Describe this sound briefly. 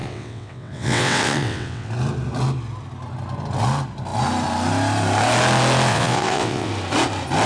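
Wicked Sickness monster truck engine revving hard in repeated throttle blips, the pitch rising and falling.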